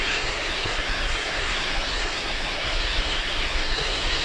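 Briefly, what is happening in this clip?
Steady rushing hiss of propellant venting from Starship SN10 and its pad during propellant loading, with a low rumble underneath.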